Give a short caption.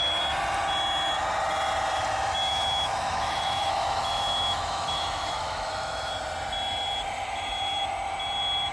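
A 1/14-scale RC hydraulic wheel loader working.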